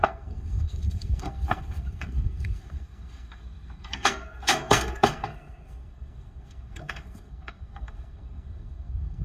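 Metal clanks and knocks from the van's wheelchair ramp and its loose parts being handled, with a burst of loud rattling clanks about halfway through.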